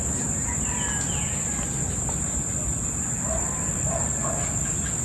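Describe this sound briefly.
Evening outdoor ambience: a steady high-pitched insect drone runs throughout, with birds calling now and then in short chirps and brief rising notes.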